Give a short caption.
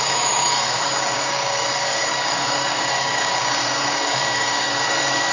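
Articulated-arm thread-tapping machine's motor running steadily, a whine with several high tones over a hiss, as it turns an insertion tool driving a self-tapping M10 thread insert into a bore.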